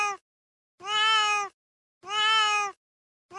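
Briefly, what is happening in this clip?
Recorded domestic cat meows played from a cat-sounds app.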